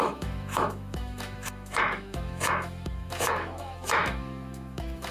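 Kitchen knife chopping a carrot on a wooden cutting board: six sharp knocks of the blade on the board, about one every half second to second, stopping about four seconds in.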